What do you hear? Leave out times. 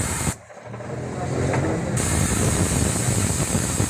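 Spray from a hose nozzle hissing steadily, aimed at a motorcycle engine.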